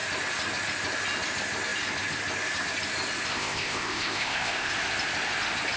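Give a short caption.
Automatic flip-top cap assembling machine running, its vibratory bowl feeder rattling plastic caps: a steady, dense clatter that keeps on without letup.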